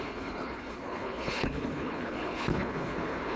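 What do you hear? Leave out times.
Strikes smacking into handheld Muay Thai pads.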